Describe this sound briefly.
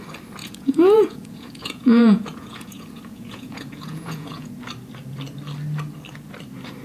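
Close-miked chewing of a mouthful of vegan cheeseburger, with many small wet clicks and crunches.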